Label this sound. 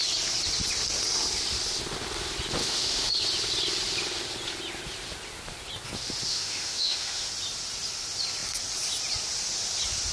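bird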